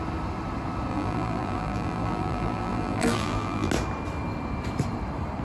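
A cricket ball edged off the bat: a sharp knock a little after two and a half seconds in, then the louder crack of ball on bat under a second later, and a faint knock about a second after that.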